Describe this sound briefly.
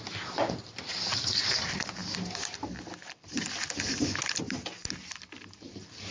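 Handling noise.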